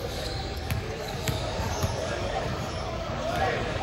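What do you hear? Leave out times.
A basketball being dribbled on a hardwood court amid the steady murmur of voices, echoing in a large gym.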